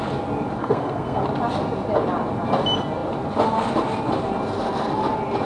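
Convenience-store checkout ambience: a steady background hum with plastic carrier bag rustling as goods are bagged at the counter, faint voices, and a short high beep about three seconds in.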